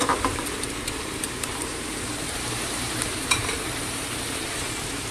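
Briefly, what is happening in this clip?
Rice noodles and vegetables sizzling steadily in an aluminium pot.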